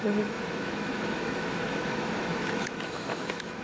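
A steady mechanical hum with a few light clicks in the second half.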